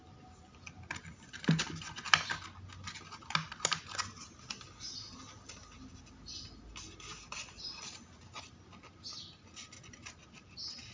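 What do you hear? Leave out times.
Printed paper model parts being handled, glued and pressed together by hand: scattered rustles, scrapes and small taps.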